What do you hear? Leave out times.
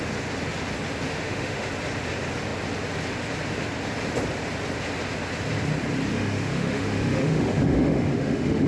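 Heavy rain pouring steadily in a thunderstorm, a dense even hiss.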